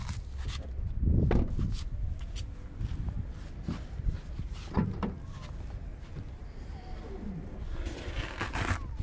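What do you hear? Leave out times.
Knocks, clicks and rustling from the rear door, tailgate and boot floor of a car being opened and handled, over a low rumble.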